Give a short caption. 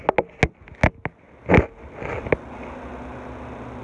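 Handling noise from a phone being gripped and set down.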